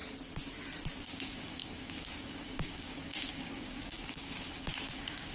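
Dried red chillies and seasoning dal frying in a little hot oil for a tempering: a faint steady sizzle with a dozen or more sharp, irregular pops and spits.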